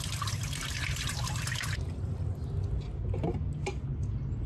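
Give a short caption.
Hand swishing and rubbing rice in water in an aluminium pot, the water sloshing in repeated pulses: rinsing rice before cooking.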